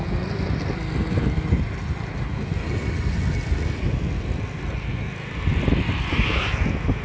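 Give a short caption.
Road traffic with a steady wind rumble on the microphone.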